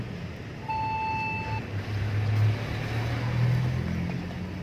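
A steady low engine-like hum, with a single beep lasting just under a second about a second in.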